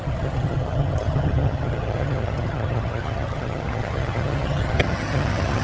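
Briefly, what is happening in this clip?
Gusty wind buffeting the microphone over the steady rush of sea waves breaking against rocks.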